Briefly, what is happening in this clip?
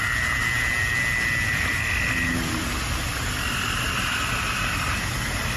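A chorus of frogs calling over water, overlapping croaks rising and falling in repeated bouts.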